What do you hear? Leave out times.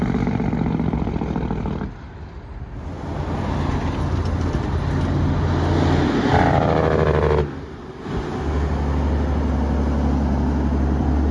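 Loud diesel engines of semi trucks, heard in several short clips cut one after another, each a deep rumble whose pitch rises and falls.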